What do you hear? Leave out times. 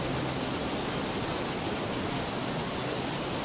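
Waterfall: a steady rush of falling water.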